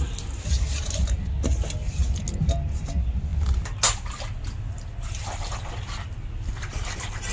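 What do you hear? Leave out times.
Cast-iron hand pump being worked.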